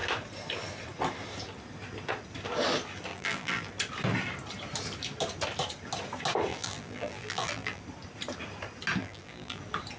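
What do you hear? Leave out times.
People eating instant noodles: irregular slurps and chewing, with forks clicking and scraping on plates.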